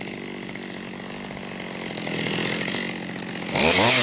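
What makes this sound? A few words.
chainsaw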